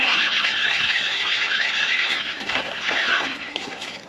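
Fishing reel being cranked fast, a loud, wavering whirr of its gears that stops shortly before the end, as a small hooked bass is reeled to the surface.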